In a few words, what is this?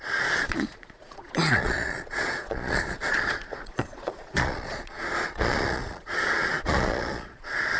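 breathing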